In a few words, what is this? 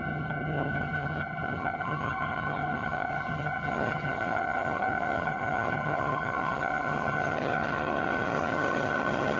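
tram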